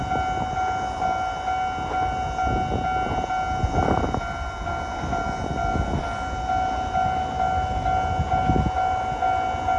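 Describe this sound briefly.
Japanese railway level-crossing alarm ringing steadily as a train approaches, with wind gusting on the microphone.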